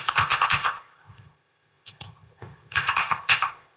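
Keystrokes on a computer keyboard typing a password: a quick run of key presses, a pause of about a second and a half with a few stray clicks, then a second quick run about three seconds in as the password is typed again.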